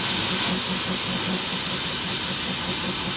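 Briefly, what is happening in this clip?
Hilti diamond core drill on its stand, water-fed, running steadily as it bores through a masonry wall.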